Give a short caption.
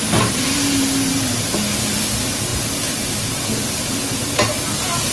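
Food sizzling in a pan, a steady hiss, with a few sharp knocks.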